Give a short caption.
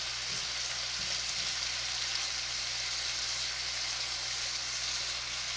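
Chopped beef frying in a skillet in its own released juices, a steady sizzle, while a spatula stirs and breaks it up.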